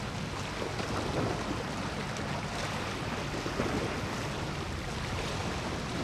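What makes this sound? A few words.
waves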